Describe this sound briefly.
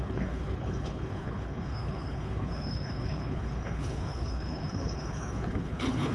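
PATH subway train rolling into its station, heard from inside the car: a steady rumble of wheels and running gear.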